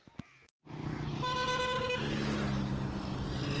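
Road traffic: a steady vehicle engine hum with road noise starts suddenly about a second in, and a vehicle horn sounds once, for just under a second, about one and a half seconds in.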